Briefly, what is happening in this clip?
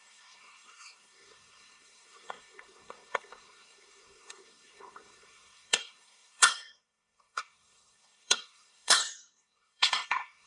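Hammer blows on hot steel while opening the eye of a forged axe head.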